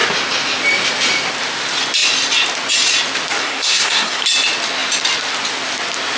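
Scallion pancakes frying in oil in round pans, a steady sizzle, with a few short clinks and scrapes of a metal spatula against the pan.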